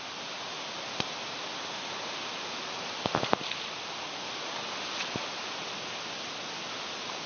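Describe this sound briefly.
Steady rushing of a shallow river running low over rocky rapids, with a few short knocks and clicks scattered through.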